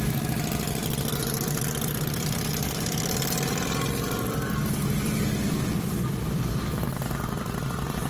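Harley-Davidson touring motorcycles' V-twin engines idling with a steady low rumble, the pitch rising for a moment around the middle as an engine revs.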